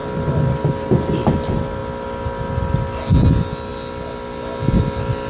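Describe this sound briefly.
Steady electric hum of a tattoo machine running, with irregular rustles and thumps over it.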